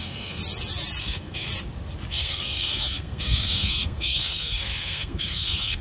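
Aerosol can of spray adhesive hissing as glue is sprayed across a truck headliner board, in a run of sprays broken by several short pauses, one of about half a second about one and a half seconds in.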